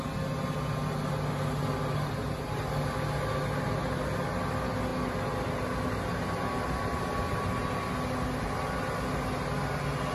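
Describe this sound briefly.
NICHIJO HTR265 rotary snowplow at work, its engine running steadily under load while the blower casts snow through the chute into a dump truck alongside. A steady engine drone over a constant rush of thrown snow.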